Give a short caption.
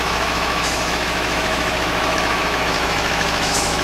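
Diesel engines of an asphalt paver and haul truck running steadily, a low even drone, as the paver pushes the truck while it unloads mix into the hopper.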